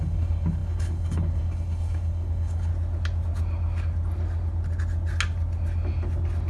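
Small paintbrush dabbing and rubbing acetone onto the plastic of a tailgate handle trim around freshly fitted replacement clips, giving scattered light clicks and scratches over a steady low hum.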